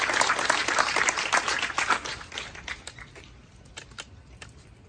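Small audience applauding, the clapping dying away about two to three seconds in and leaving a few scattered claps.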